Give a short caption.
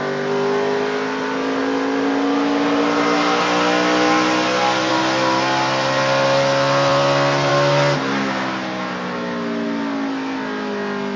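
NASCAR Camping World Truck Series race truck's V8 engine heard from onboard, rising in pitch under full throttle down a straight.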